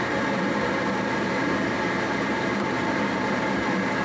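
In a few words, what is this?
inducer motor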